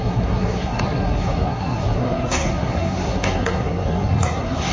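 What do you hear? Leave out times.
Steady diesel train drone with constant humming tones and wheel noise, heard from a carriage window, with scattered clicks and knocks.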